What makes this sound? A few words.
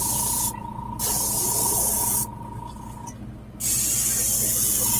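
airbrush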